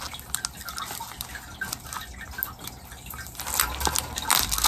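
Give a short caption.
Plastic bag and packing paper crinkling and rustling in irregular crackles as a potted plant is unwrapped by hand.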